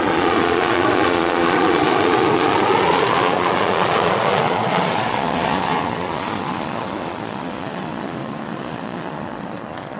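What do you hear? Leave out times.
Boeing 737 jetliner on final approach with gear down, flying low overhead.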